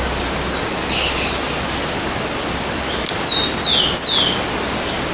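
Steady background hiss. About three seconds in, a bird sings a short phrase of quick falling whistled notes, with a single sharp click at its start.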